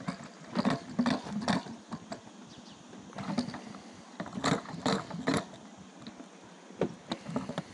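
A small child's sandalled feet landing on and scuffing hollow plastic playground stepping stumps: short sharp knocks in clusters, three loud ones about a second in, three more around five seconds in, and lighter ones near the end.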